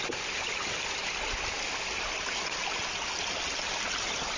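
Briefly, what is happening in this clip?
Steady trickle of running water at a small hillside stream or pool where birds bathe, with a few sharp clicks.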